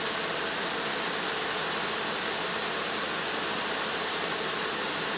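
Steady hiss with a faint underlying hum from a distant DXR diesel-electric locomotive running as it reverses slowly along the track.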